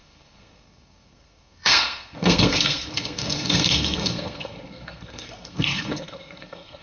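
Taped water balloon pierced with a craft knife about one and a half seconds in: it bursts with a sharp snap and the water gushes out, splashing onto the counter and into a stainless-steel sink, with a second splash about five and a half seconds in. The balloon splits open instead of releasing a smooth laminar stream.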